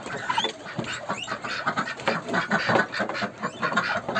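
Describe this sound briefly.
A pen of domestic Pekin and Muscovy ducks quacking and calling, a dense, continuous racket of short calls. High, short chirps from smaller birds are mixed in.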